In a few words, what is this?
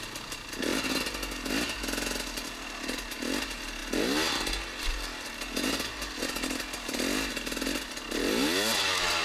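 dirt bike engine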